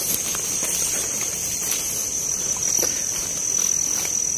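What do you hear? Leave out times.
Steady high-pitched trill of insects that does not vary in level or pitch, with a few faint rustles in dry grass.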